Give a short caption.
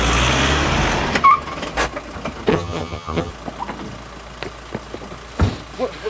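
A van drives up and pulls in at the kerb.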